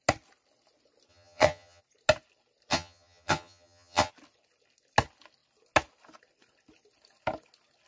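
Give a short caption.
Wood being chopped.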